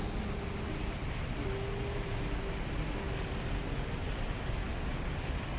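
Steady, even hiss of outdoor city ambience, with faint hums coming and going.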